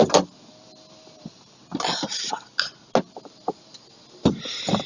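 A series of sharp clicks and knocks of small hard objects being handled, loudest right at the start, with short hissy rushes of noise about two seconds in and again near the end.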